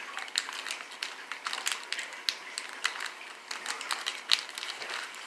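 Foil wrapper of a Magic: The Gathering booster pack crinkling and crackling in the hands as it is spread open and the cards are slid out, a string of small irregular crackles and clicks with one sharper click about four seconds in.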